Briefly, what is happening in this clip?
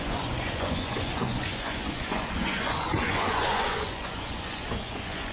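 City street ambience: steady traffic noise.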